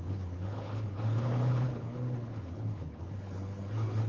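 Land Rover Defender 90 Td5 race car's five-cylinder turbodiesel engine running hard on a special stage, its pitch rising and falling as the throttle is worked.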